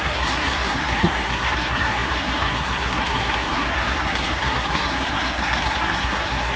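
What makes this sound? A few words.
machine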